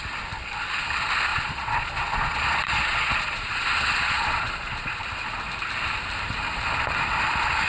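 Edges sliding over packed snow: a steady scraping hiss that swells and fades as the riders carve down the slope. A sharp click about a third of the way in, and a fainter one near the end.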